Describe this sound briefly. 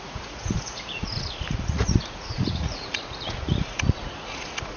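Hook knife cutting into the bowl of a wooden spoon.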